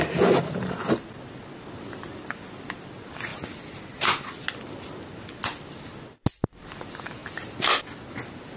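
A hand rustling inside a fabric bicycle saddle bag, then a few sharp clicks as a Spelli mini hand pump is handled and its end cap taken off, two of them louder than the rest.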